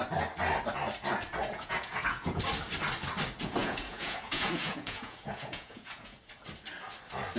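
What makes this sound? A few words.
dog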